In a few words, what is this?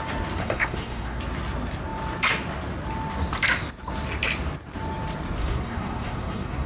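squirrel monkey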